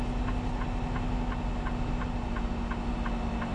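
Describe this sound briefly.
Inside the cab of a Freightliner semi truck moving slowly with its diesel engine running.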